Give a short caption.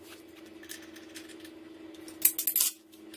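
Metal clinks and taps of bicycle crank parts and hand wrenches being handled and set down on a tile floor, irregular throughout, over a steady low hum.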